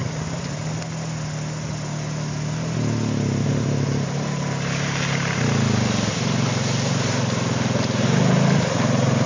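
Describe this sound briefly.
Quad bike (ATV) engines running as the bikes ride toward the camera, growing louder as they approach.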